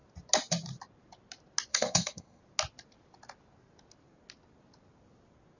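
Irregular sharp clicks and taps in short quick clusters, thinning out and stopping about four and a half seconds in.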